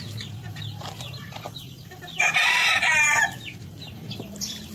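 A rooster crows once, loudly, about two and a half seconds in, the call lasting about a second, with faint clucking around it.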